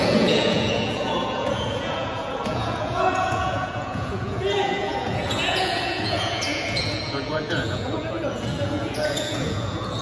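A basketball being dribbled on an indoor gym court, the bounces mixed with players' and onlookers' voices carrying around the hall.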